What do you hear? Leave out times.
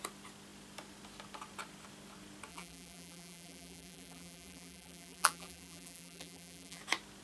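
Small craft scissors snipping through cardstock.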